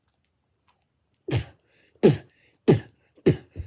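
A child's voice making a string of short, forceful vocal noises, each falling in pitch, about one every two-thirds of a second from about one and a half seconds in.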